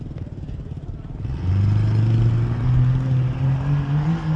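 A Jeep Comanche race truck's engine rumbles low, then about one and a half seconds in it revs up as the truck pulls away from the start line, its pitch climbing steadily.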